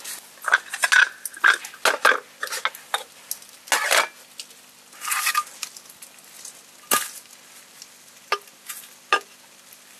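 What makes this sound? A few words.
handling noise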